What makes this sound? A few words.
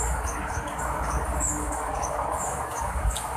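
chirping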